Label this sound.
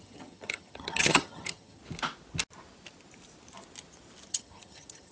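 LEGO bricks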